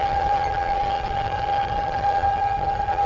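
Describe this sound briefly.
Fendt 1050 tractor's diesel engine pulling a John Deere N530C air seeder: a low rumble under a steady high whine.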